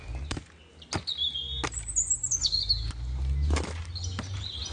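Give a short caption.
Small hatchet chopping at a thin sapling, with irregular sharp chops and knocks of wood. Small birds chirp now and then, with short calls falling in pitch.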